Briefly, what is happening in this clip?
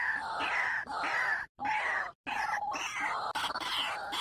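White-breasted waterhen's loud, harsh 'ruak-ruak' calling.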